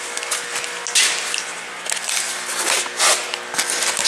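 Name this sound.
handling noise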